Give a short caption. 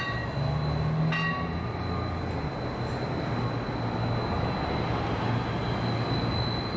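City street traffic with a battery-powered streetcar and electric trolleybuses passing: a steady low hum and a thin high whine.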